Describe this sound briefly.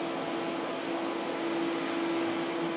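Steady hum of workshop machinery, with sharp metallic knocks and clicks from a stainless steel box and its latch clips being handled.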